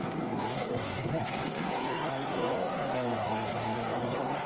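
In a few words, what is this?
truck engine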